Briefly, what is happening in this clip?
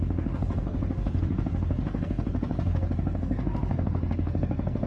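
Boat engine running steadily under way, a continuous low throb.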